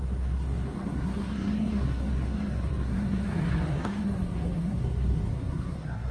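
Low engine hum of a passing vehicle that swells and then fades, its pitch dropping slightly in the middle.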